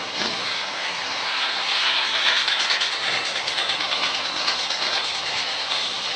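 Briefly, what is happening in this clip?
Union Pacific 844, a 4-8-4 steam locomotive, standing with a steady roar and hiss of steam.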